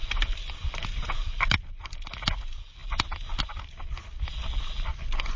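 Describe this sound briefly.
Mountain bike descending a rough dirt trail: a steady low rumble of wind buffeting the camera microphone, with the bike rattling and clattering over bumps in many sharp clicks.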